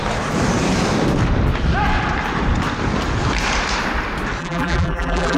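Ice hockey play heard up close through an action camera's microphone: a steady rush of wind noise over the mic, with skate blades scraping the ice and a series of sharp knocks from sticks and puck.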